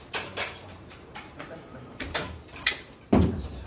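Camera and tripod handling noise: scattered light clicks and knocks, with one heavier thump about three seconds in.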